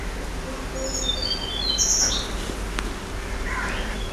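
A bird calling in the background: a quick run of short, high chirps stepping down in pitch about a second in, and softer calls near the end, over a low steady hum.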